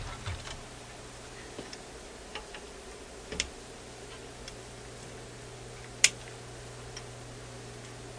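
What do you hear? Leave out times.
Irregular sharp clicks of wire cutters and hand tools snipping and handling wires in a metal tube-amplifier chassis, about a dozen spread unevenly.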